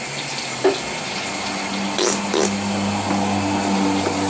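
Kitchen tap running a steady stream of water, shut off near the end, with two sharp knocks about two seconds in.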